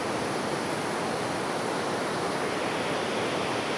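Large waterfall pouring down over rock into a pool, heard up close as a steady, even rush of falling water.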